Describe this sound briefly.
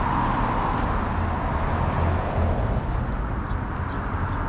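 Cars passing on a town street: tyre and engine noise swelling and fading as several vehicles go by.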